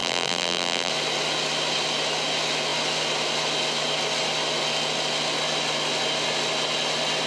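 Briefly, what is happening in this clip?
Loud, steady machine noise of a dehumidifier's fan and compressor: an even rushing sound with a low hum and a few fixed whining tones, unchanging throughout. It covers any guitar playing, and the player himself suspects his dehumidifier kicked in.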